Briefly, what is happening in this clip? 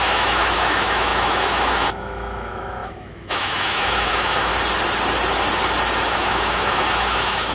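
Gravity-feed airbrush spraying pearl blue paint.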